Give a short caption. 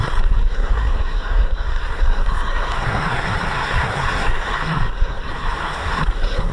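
Kubota M6040SU tractor's diesel engine running under load as it pulls a disc plough through dry, cloddy field soil.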